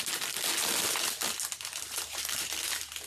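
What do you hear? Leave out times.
Small plastic bags of diamond-painting drills crinkling as they are handled, a continuous dense crackle.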